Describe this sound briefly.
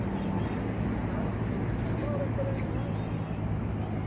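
Steady background din of road traffic, a continuous low hum, with brief faint voices of people nearby.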